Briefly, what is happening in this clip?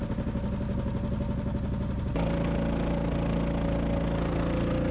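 Small outboard mud motor on a boat running steadily under way, with water wash.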